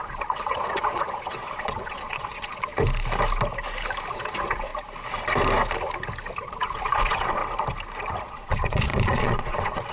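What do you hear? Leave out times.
Kayak paddle strokes.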